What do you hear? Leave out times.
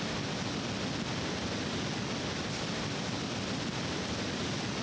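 Steady roar of whitewater rapids and falling water.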